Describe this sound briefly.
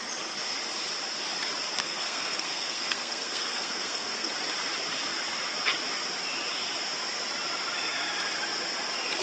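Steady high-pitched drone of insects.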